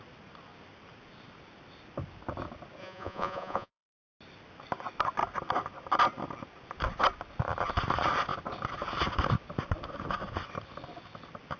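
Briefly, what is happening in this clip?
Rustling, scraping and scattered knocks and clicks of gear being handled, as life jackets are taken down and pulled on. The handling comes in two busier stretches with quieter gaps between.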